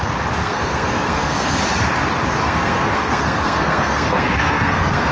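Steady hiss of nitrogen gas flowing out of a cylinder through its valve and regulator, flushing oil out of an air-conditioning unit's refrigerant lines.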